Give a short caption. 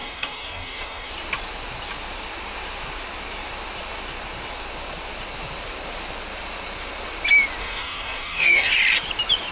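European starlings calling.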